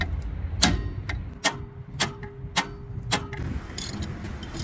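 Hammer striking steel on a bulldozer final drive, seven sharp blows about half a second apart, some leaving a short metallic ring. The blows stop about three seconds in.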